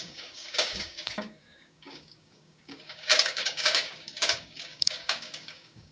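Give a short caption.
Rustling and scattered sharp clicks of a hand rummaging in a plastic tub of chocolates.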